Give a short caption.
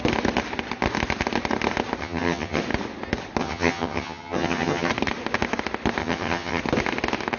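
Firecrackers and ground fireworks going off: a dense, continuous crackle of many rapid sharp cracks and pops.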